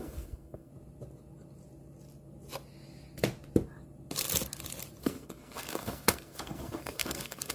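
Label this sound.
plastic wrap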